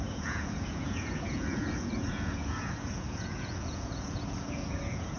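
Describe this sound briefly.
Outdoor scrubland ambience: scattered short bird calls over a steady high drone.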